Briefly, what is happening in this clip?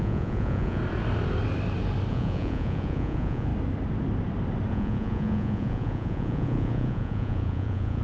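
Dense city street traffic heard at close range: motorbike, car and tuk-tuk engines running and passing in slow traffic, a continuous low engine hum.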